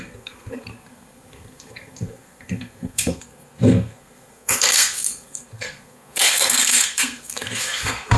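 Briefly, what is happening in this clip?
Small 3D-printed plastic parts and metal hardware handled on a workbench: scattered clicks, taps and clinks.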